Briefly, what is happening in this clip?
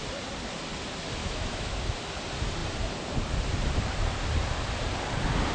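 Steady rushing of a tall mountain waterfall crashing onto rocks.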